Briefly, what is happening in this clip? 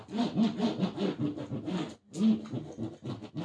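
A hand rubbing hard and fast across packing tape on top of a cardboard box, scraping in rapid strokes. There are four spells of rubbing.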